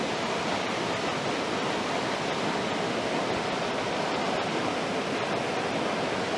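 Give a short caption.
Waterfall falling into a rock pool: a steady, even rush of water.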